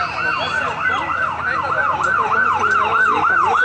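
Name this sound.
siren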